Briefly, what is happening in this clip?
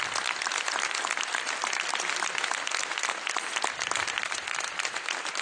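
Members of parliament applauding.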